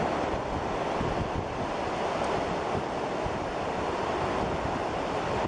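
Steady rush of ocean surf washing onto a sandy beach.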